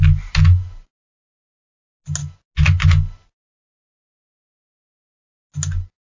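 Computer keyboard keys and mouse buttons clicking in short groups: about seven clicks, each with a dull thump, as shortcut keys are pressed and the mouse is clicked.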